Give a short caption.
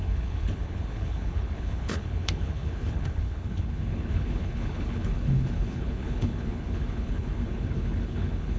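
Car cabin noise while driving on snowy, slushy roads.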